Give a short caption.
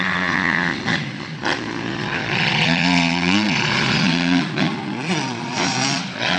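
Several motocross dirt bikes' engines revving hard and easing off as they ride the track and its jumps.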